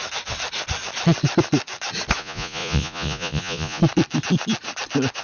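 Vocal percussion made with the mouth: a fast, even run of breathy, scratchy strokes, about eight a second, with short low grunts mixed in.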